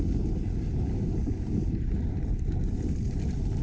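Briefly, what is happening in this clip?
Steady rush of wind buffeting an action camera's microphone while riding a mountain bike downhill, mixed with the rolling noise of the bike on a dirt trail.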